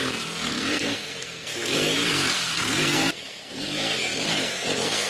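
Aprilia RX 125's single-cylinder four-stroke engine revving up and down in quick throttle blips as the enduro bike is ridden off-road.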